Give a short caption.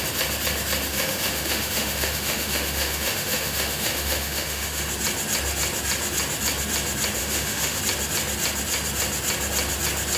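Stuart D10 twin-cylinder vertical model steam engine running fast, its rapid exhaust beats merging into a steady rasping chuff over a low hum.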